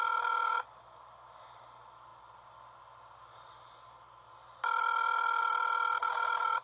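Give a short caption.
Telephone ringback tone on a line whose call is being transferred.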